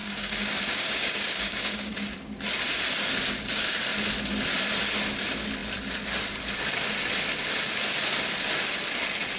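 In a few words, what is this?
plastic bag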